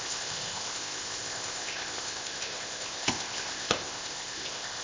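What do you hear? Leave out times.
Hot oil sizzling steadily as grated-potato balls deep-fry, with a couple of faint clicks.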